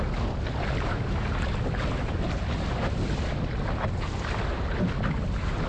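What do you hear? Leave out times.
Strong wind buffeting the microphone over water rushing and splashing along the hull of an RS600 trapeze dinghy as it sails fast through choppy water.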